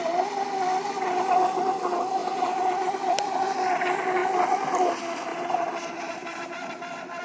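Electric motor of a Miss Geico R/C race boat whining at speed on 2S LiPo packs as the boat circles, its pitch wavering; a little past halfway the whine eases slightly lower and quieter.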